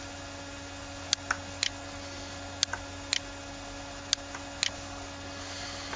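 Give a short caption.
Computer mouse clicking.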